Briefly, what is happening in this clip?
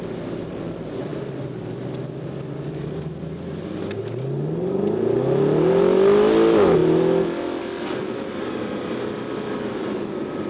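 Mercedes-AMG car's engine heard from inside the cabin, accelerating hard from walking pace.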